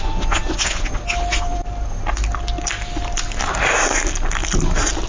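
Close-up eating sounds: biting and chewing crispy, sauce-coated fried food, a run of sharp crunchy crackles with a louder, longer crunch about three and a half seconds in.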